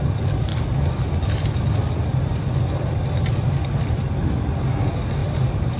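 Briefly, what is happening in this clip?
Small plastic bat-shaped LED covers and thin wire of a battery string light clicking and rattling together in the hands as a tangled strand is worked loose. Light, irregular ticks over a steady low hum.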